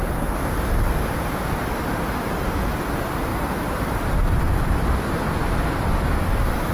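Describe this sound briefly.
Snowstorm wind blowing in gusts.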